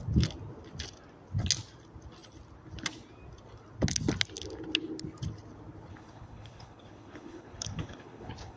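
Footsteps crunching on railway ballast gravel and dry leaves, irregular steps roughly once a second.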